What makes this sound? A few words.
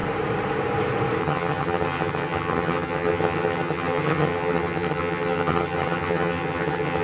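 extractor fan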